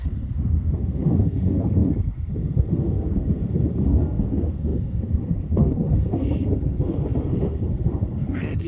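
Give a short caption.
Wind buffeting the microphone on an open ski slope.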